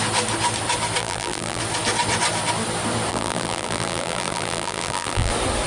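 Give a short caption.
A blade cutting banana hands off the green stalk.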